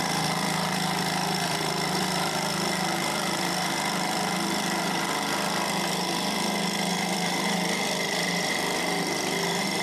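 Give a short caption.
Small twin-cylinder Stirling engine running at speed, its linkages making a fast, steady mechanical rattle while it drives a small generator lighting an LED bulb.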